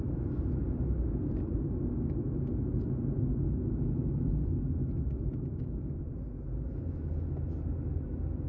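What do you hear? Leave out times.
Steady low rumble of a car's cabin on the move, with two sharp hiccups.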